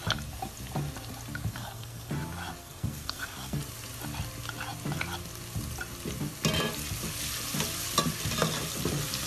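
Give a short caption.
Sliced onions sizzling in hot oil in a steel pot.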